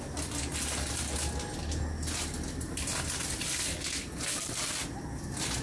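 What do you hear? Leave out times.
Commercial planetary stand mixer running with a low motor hum while kneading ensaymada dough, with irregular clicks and rustles throughout.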